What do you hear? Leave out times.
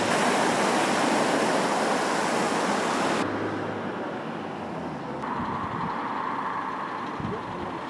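Cars and vans driving through floodwater across a road, their tyres throwing up a steady rush of spray.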